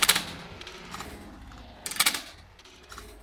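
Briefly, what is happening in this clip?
Gear-and-lever machine mechanism running in a steady cycle.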